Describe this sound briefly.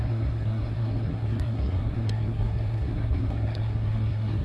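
Engine idling: a steady low hum that holds without change, with a few faint gull calls above it.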